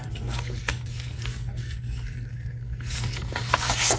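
A large Mambi sticker being peeled up off planner paper: faint paper rustling and scratching with a few small ticks, over a low steady hum. The peel is tough: the sticker grips the paper and wrinkles it as it comes up.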